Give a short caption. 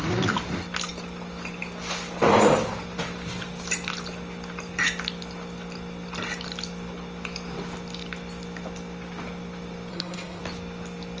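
Eating spaghetti: fork or spoon clinking and scraping on a plate, with chewing, as scattered short clicks and a few brief scrapes.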